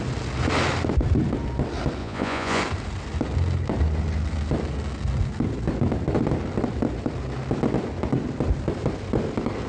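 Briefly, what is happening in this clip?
Aerial fireworks display: a steady run of sharp bangs and crackling bursts from shells going off overhead, many in quick succession.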